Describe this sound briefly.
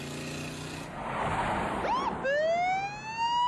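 A vehicle engine running steadily.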